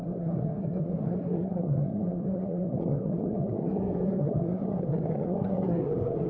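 Hurricane wind blowing over the camera microphone in heavy rain: a steady low rush with no let-up, with faint ticks from about two and a half seconds in.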